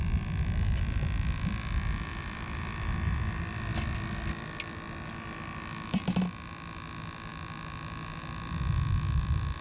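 Plastic bait bucket lid snapping shut, a quick cluster of sharp clacks about five and a half seconds in, while live shrimp are taken out for bait. Around it a gusty low rumble on the microphone comes and goes, over a faint steady high-pitched hum.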